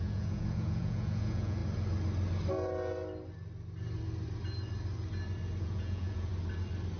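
CSX diesel-electric freight locomotives running past close by with a steady heavy engine drone, and a short blast of the train horn about two and a half seconds in.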